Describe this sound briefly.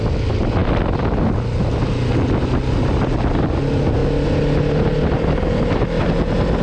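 Kawasaki Ninja 500R's parallel-twin engine running as the motorcycle rides along, under heavy wind noise on the microphone.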